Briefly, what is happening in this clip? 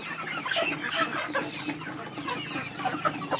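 A flock of 53-day-old young chickens clucking and cheeping all at once, many short overlapping calls running without a break.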